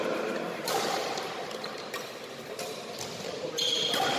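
Badminton rally in a large sports hall: several sharp racket strikes on the shuttlecock, a second or more apart, the loudest about half a second in, echoing off the hall, with a brief high squeak near the end.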